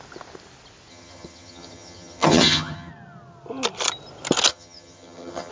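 A single .45-70 rifle shot, a sharp crack about two seconds in, is followed by a short falling whine. A few more sharp clicks and a second crack come a second or two later.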